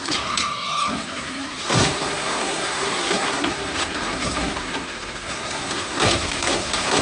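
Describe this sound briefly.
Automated side-loading garbage truck drives up and stops alongside the curb, getting louder as it comes closer. Its engine note rises and falls.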